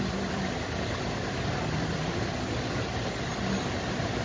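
A steady low mechanical rumble.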